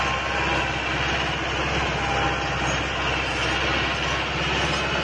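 Massey Ferguson 385 tractor's diesel engine running steadily and hard, pulling a heavily loaded trolley.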